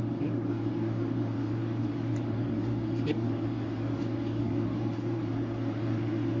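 Steady low machine hum, even and unchanging, with a few faint clicks and smacks of chewing and hand-eating on top.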